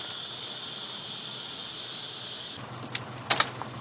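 A steady high hiss cuts off sharply a little under three seconds in. A low steady engine hum and a few sharp metallic clacks follow, from an ambulance stretcher being loaded while the engine idles.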